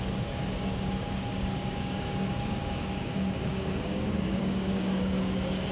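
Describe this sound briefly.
Comeng electric suburban train pulling away from the platform, a steady low hum with a motor whine that rises in pitch as it gathers speed.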